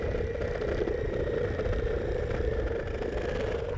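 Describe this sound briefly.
Electric skateboard rolling fast over paving stones: a steady wheel rumble with scattered clatters over the joints, and a faint steady high whine from the drive running through it.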